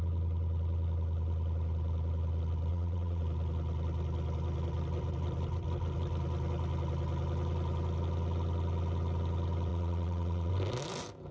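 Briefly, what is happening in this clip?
Dodge Charger R/T's 5.7-litre HEMI V8 cold-starting.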